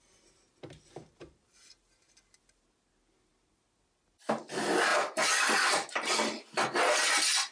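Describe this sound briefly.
Stanley Handyman H1247 block plane shaving the edge of a softwood frame piece.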